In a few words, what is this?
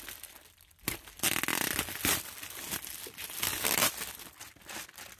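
plastic bag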